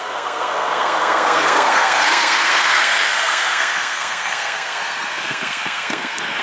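A car passing close by on a country road. Tyre and engine noise swells to its loudest about one and a half seconds in, then fades as it drives away.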